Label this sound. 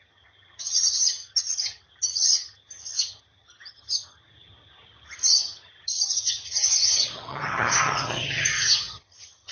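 animal calls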